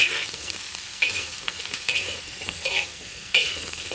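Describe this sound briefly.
Sliced bitter melon frying in oil in a wok, sizzling steadily.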